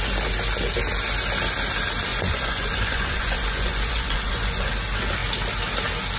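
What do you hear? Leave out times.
Chopped onions and bell peppers sizzling in hot oil in a large pot, the hiss slowly dying down as they cook. A wooden spoon stirs them, knocking now and then against the pot.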